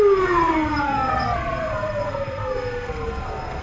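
An emergency vehicle siren wailing: its tone rises just before, then falls in one long slow glide lasting about three and a half seconds, over steady low road noise.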